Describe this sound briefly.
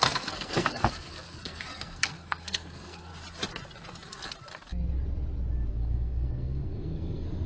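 A car crashing off the road into bushes.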